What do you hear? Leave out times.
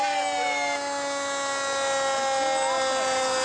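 Fire truck sirens sounding as the trucks pass.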